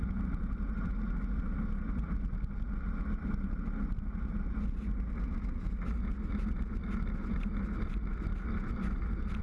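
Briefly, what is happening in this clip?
Steady rush of wind buffeting a bike-mounted GoPro on a fast road descent, with a deep rumble from the tyres and frame on the tarmac. Small ticks and knocks come through here and there.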